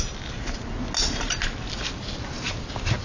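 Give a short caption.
Pliers working the tabs of a 1930s Wyandotte pressed-steel toy truck cab: irregular small metal clicks and scrapes.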